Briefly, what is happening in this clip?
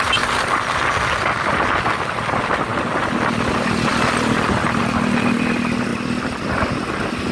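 Riding on a motorcycle: small motorbike engines running steadily amid continuous road and wind noise.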